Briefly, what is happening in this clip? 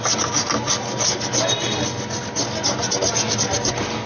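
Brush bristles scrubbing a hard-drive circuit board in quick, rapid strokes, with pauses between runs of strokes.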